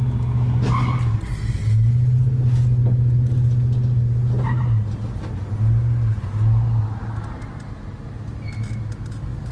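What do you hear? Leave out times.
Vehicle noise heard from inside the cabin.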